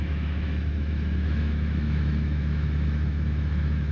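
Piston engine and propeller of a single-engine light aircraft droning steadily, heard from inside the cabin in flight. The note shifts slightly about halfway through.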